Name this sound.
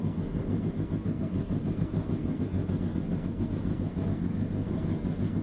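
car engine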